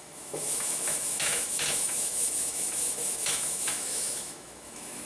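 Sheets of paper rustling and rubbing with several sharp crackles as a written page is changed for a blank one. The noise dies away about four and a half seconds in.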